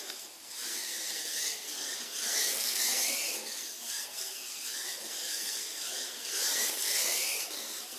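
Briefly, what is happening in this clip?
Kyosho Mini-Z MR-03 RC car's 3500KV brushless motor whining as it drives laps on a foam-mat track, rising and falling in pitch with throttle and tyre noise.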